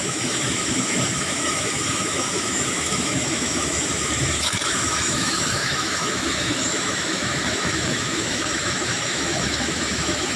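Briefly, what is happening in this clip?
Steady hiss of outdoor background noise with faint, thin, steady high-pitched tones running through it. A small click comes early and a sharp click.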